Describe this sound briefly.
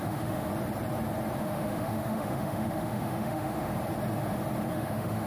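Steady cabin drone of a Boeing 767-400ER in cruise flight: engine and airflow noise heard from inside the cabin.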